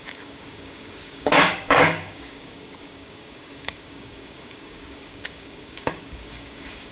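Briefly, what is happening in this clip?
Small close-up handling sounds of a pointed tool and fingers working a piece of double-sided tape with paper backing: scattered light clicks.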